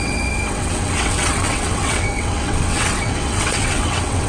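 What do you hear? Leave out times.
Cat's Meow battery-powered cat toy running: its motor whirs steadily while the wand it turns scratches and rustles under the nylon cover in irregular ticks and scrapes.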